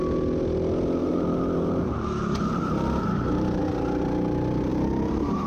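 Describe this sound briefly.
Go-kart engine heard from the driver's seat. It revs up with a steadily rising pitch along the straights and drops back sharply into each corner, again and again.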